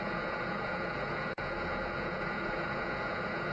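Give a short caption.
An electric dryer running steadily.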